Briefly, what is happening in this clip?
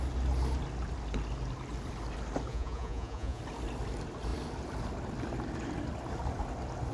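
Shallow creek trickling over rocks, a steady soft babble of water.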